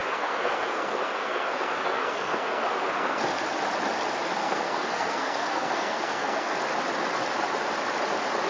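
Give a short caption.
Rushing water of a mountain stream, a steady noise.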